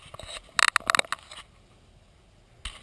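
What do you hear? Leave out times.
Thin 10-denier fabric of a hammock underquilt rustling and crinkling as it is grabbed and pulled by hand, in two spells.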